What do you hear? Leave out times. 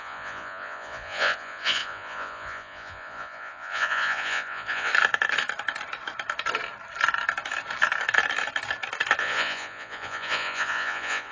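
Cat's-eye glass marbles rolling and rattling through a plastic marble run, with many sharp clicks as they hit the track and each other. After a few faint clicks.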